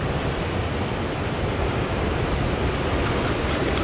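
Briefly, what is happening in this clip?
Steady rushing of wind and ocean surf breaking against the rocks at the foot of the sea cliff, with wind buffeting the camera microphone.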